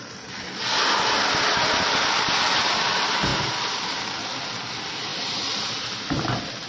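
Thin pancake batter sizzling in a hot oiled frying pan. The sizzle jumps up about half a second in as the batter hits the pan, then slowly dies down as the first pancake sets.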